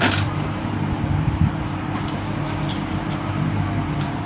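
Short plastic clicks of Lego pieces being handled and pressed together, about six in all with the loudest two in the first half-second, over a steady low hum.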